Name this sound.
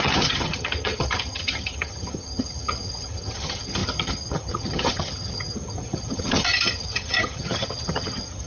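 footsteps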